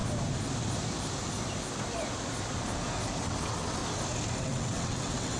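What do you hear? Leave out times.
Steady rush of wind from an approaching severe thunderstorm, with a low, uneven rumble of wind buffeting the microphone.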